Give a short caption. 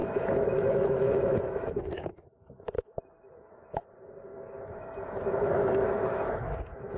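Muffled underwater noise with a steady droning hum.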